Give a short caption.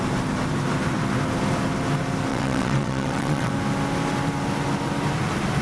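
Porsche Boxster S race car's flat-six engine heard from inside the cockpit at speed on track.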